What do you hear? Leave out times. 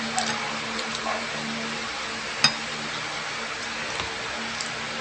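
A serving spoon scooping noodles from a plastic container, with a few sharp clicks of utensils against the bowls.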